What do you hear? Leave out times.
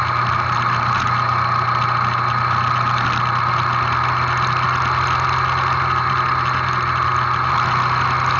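Hyosung GD250N's single-cylinder engine running at cruise, heard from the rider's seat with steady wind and road rush.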